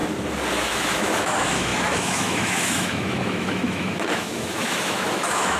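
Pool water splashing and churning as a skier lands from a water-ramp jump, under steady wind noise on the microphone with several louder gusts.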